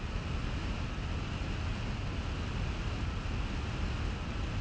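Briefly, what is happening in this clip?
Room tone.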